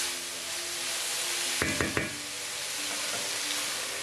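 Shredded white cabbage, peas and tomato frying in a pan on medium heat with a steady sizzle, stirred with a wooden spatula; a few short knocks of the spatula against the pan about two seconds in.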